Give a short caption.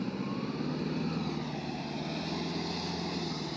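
Modified Mahindra Thar 4x4 jeep's engine running as it drives off across loose sand, growing fainter as it moves away.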